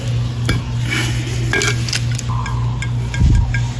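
Sharp metallic clinks and ticks of locking vise pliers against a brass valve stem and a chrome scooter wheel rim, the loudest about one and a half seconds in, with a dull thump near the end. A steady low hum runs underneath.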